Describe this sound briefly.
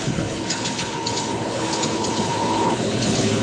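Sound-fitted ride-on model of a KiwiRail DFB diesel locomotive.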